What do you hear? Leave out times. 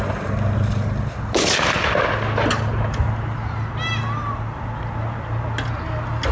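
Gunshots from an automatic rifle, fired singly, each crack trailing off in an echo.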